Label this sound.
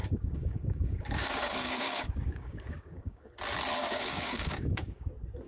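fishing reel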